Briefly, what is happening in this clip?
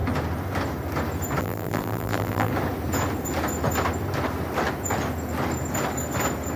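A horse walking on an inclined wooden horse treadmill: a steady, regular run of hoof falls knocking on the wooden slats, over a steady low rumble.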